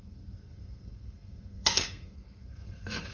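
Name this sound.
spoon and pot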